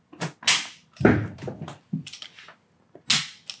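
Chiropractic work on the upper back and side of the neck, giving about five short, sharp snaps. The loudest comes about a second in and another shortly before the end.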